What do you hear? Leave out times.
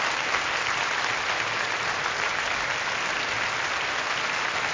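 Live concert audience applauding.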